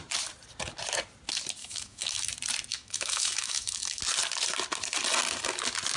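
2018 Topps Heritage Minor League baseball card pack's wrapper being torn open and crinkled by hand: scattered crackles at first, then a dense run of ripping and crinkling from about one and a half seconds in, stopping just before the end.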